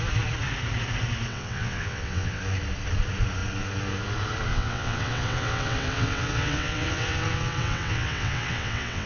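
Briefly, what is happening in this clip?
Racing kart engine at full race pace, its pitch climbing and falling again and again.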